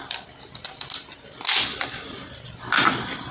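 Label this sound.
phone parts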